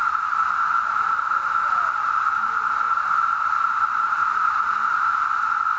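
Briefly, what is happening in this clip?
Chorus of 17-year periodical cicadas: a loud, steady drone of many insects singing together, holding one even pitch without a break.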